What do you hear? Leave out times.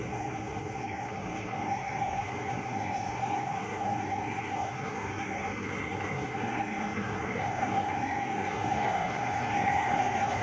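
Preet 987 combine harvester running.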